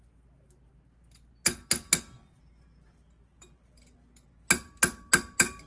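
A steel wrench used in place of a hammer taps a grease cap into a VW Beetle's front disc-brake hub. It makes sharp, ringing metal-on-metal taps, three in quick succession about one and a half seconds in and four more about four and a half seconds in.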